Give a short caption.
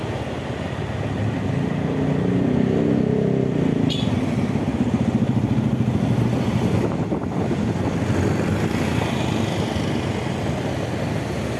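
Motorcycle riding in city street traffic.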